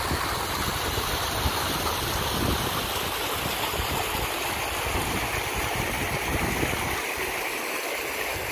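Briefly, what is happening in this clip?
Small hill stream babbling and trickling over stones, a steady rushing hiss, with wind gusting on the microphone.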